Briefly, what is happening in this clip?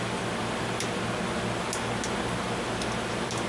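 Small flush cutters snipping the plastic petals off a 20-gauge shotshell wad.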